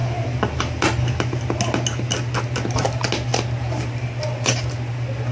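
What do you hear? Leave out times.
Small irregular clicks and taps of a precision screwdriver and small metal tools working the screws of a smartphone's mainboard cover, over a steady low hum.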